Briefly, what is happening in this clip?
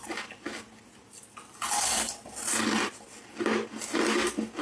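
Hard ice being bitten and chewed close to the microphone: a sharp bite.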